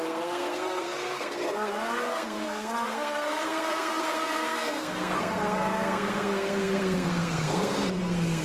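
Toyota AE86 Trueno's carbureted engine revving up and down hard while drifting, heard from inside the cabin. About five seconds in the sound changes to a steadier, lower engine note that slowly falls in pitch.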